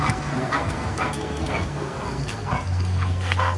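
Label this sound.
dog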